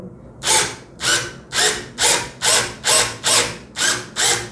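Cordless drill driving an automatic rivet gun adapter, setting a pop rivet through two steel plates. It runs in about ten short, even bursts, roughly two a second.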